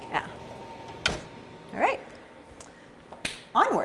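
A sheet pan of fries slid into a range oven and the oven door shut with a single thump about a second in, with a few light clicks of the tray and door around it.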